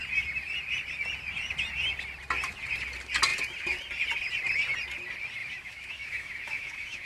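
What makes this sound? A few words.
duck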